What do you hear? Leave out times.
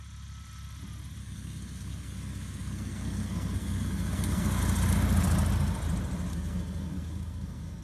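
Cessna 150's four-cylinder Continental O-200 engine and propeller running at low power on the landing roll and taxi along a grass strip.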